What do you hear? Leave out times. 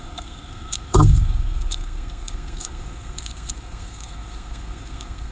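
Fixed-blade knife whittling a thin wooden stick.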